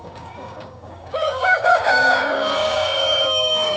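Rooster crowing: a few short broken notes about a second in, then one long drawn-out note that falls slightly in pitch and stops near the end.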